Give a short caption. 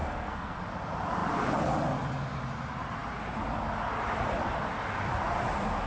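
Road traffic.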